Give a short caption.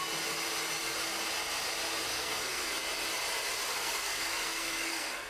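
Corded electric hair clippers running with a steady buzz, trimming a full beard.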